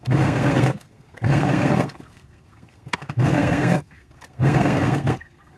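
Serger (overlock sewing machine) running in short bursts of under a second, about six times, with brief pauses between as fabric is fed along the edge being overlocked.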